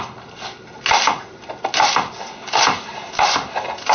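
Chef's knife chopping leeks on a plastic cutting board: crisp slicing strokes, each ending in a knock of the blade on the board, about one a second.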